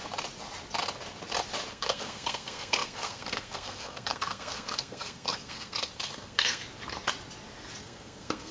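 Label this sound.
scissors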